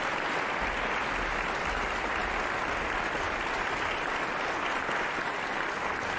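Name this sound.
audience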